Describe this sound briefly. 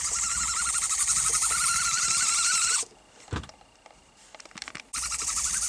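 Tiny electric drive motor and gears of an ultra-micro radio-control toy duck whining steadily, with a wavering pitch.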